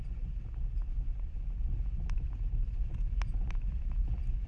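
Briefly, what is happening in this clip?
Jeep Wrangler driving slowly over a rough dirt trail: a steady low engine rumble with frequent irregular knocks and rattles as the vehicle jolts over the ruts.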